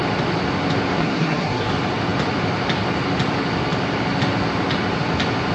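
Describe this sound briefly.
SANY tracked excavator's diesel engine running steadily.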